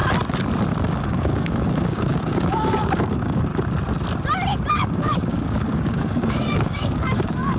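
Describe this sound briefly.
Wooden billycart rolling fast down a wet asphalt street: a loud rumble of its wheels on the road mixed with wind buffeting the phone's microphone.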